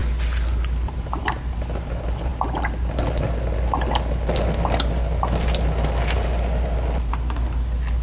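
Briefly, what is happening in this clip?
Gloved hands working a spin-on oil filter off a car while engine oil drips and trickles into a drain pan.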